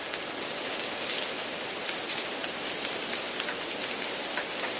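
Outdoor ambience on a lakeshore: a steady hiss with many small, scattered ticks and crackles. There is no rain.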